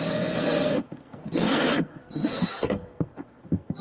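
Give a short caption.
Power drill boring a pilot hole down through carpet into the plywood floor.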